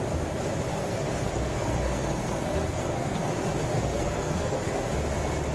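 Fast-flowing water rushing steadily along a concrete irrigation canal, with an uneven low rumble underneath.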